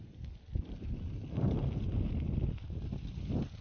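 Bicycle tyres rolling through wet mud, with wind buffeting the action camera's unshielded built-in microphone. The tyre and mud noise swells a little over one and a half seconds in and again near the end.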